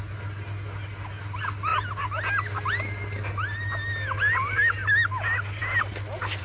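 A litter of young puppies whimpering, with many short, high whines in quick succession, from about a second in until near the end, over a steady low hum.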